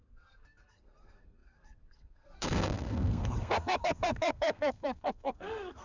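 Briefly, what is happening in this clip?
A rifle shot sets off two pounds of Tannerite binary explosive packed inside an old printer.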